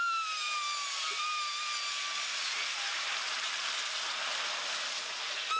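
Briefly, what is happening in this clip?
Water from a garden hose spray nozzle hitting a hot cast-iron skillet and flashing to steam, a loud steady hiss as the pan is deglazed for gravy.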